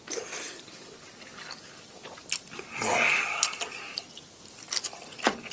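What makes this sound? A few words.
slurping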